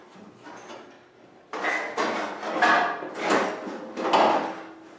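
A loose replacement sheet-steel quarter panel scraping and clunking against the car body as it is slid into place over the tail panel, in several loud scrapes from about two seconds in.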